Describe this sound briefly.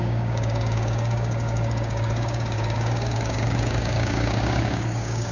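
Diesel engines of a JCB backhoe loader and a Mahindra tractor running steadily, a continuous low engine hum, while the backhoe loads mud into the tractor's trolley.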